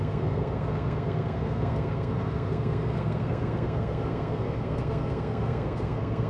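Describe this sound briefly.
Kenworth W900L semi truck running at steady highway speed: a continuous low diesel engine drone mixed with road noise.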